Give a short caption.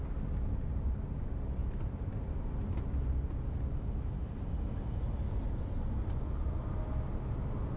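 Scania truck heard from inside its cab while cruising on a highway: a steady low drone of engine and road noise.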